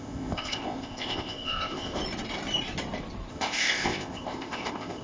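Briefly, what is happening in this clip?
Hydraulic excavator running with a steady low hum, under many irregular metallic clanks, clicks and short squeals as the machine and its breaker attachment work over rock rubble.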